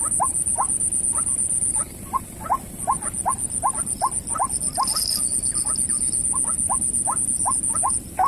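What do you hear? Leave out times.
White-breasted waterhen call played as an MP3 trapping lure.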